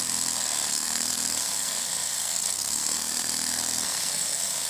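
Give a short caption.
Lego vacuum engine running, its wheel spinning, with a loud steady rushing hiss.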